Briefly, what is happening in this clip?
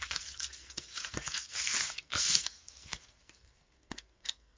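Crumpled brown paper-bag paper rustling and crinkling under hands rubbing and smoothing it flat, in quick, irregular bursts with short gaps between. The footage is fast-forwarded, so the rustles come sped up.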